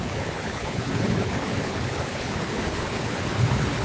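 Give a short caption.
Heavy rain mixed with small hail pouring down in a steady hiss.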